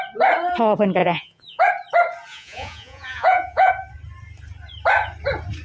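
A dog barking: six short barks in three pairs, a second or more between pairs.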